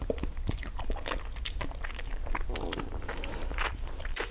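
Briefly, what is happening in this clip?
Close-miked chewing and biting as a person eats stir-fried frog meat and okra: irregular crunches and mouth clicks.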